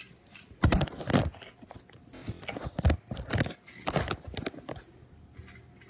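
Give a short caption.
Handling noise from a wooden snap mouse trap and the camera: scattered clicks, small metallic clinks and knocks with stretches of rustling as the trap's spring-loaded wire kill bar is pulled back and the camera is moved about.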